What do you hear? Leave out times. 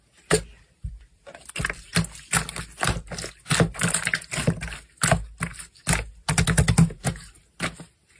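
Hands squeezing and pressing a bubbly clear green slime: rapid crackling clicks and pops in runs, with short pauses between them.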